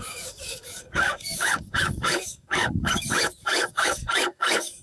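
RC rock crawler's electric motor and drivetrain whirring in a quick series of short bursts, about four a second, as the throttle is feathered to work the truck over a rock ledge.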